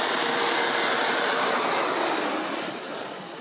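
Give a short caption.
An off-road 4x4 vehicle driving past, engine and tyres loud and steady.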